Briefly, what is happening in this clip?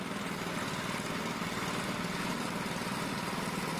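Small air-cooled single-cylinder engine running steadily, turning a homemade boat motor's belt-driven propeller shaft with the propeller spinning in open air.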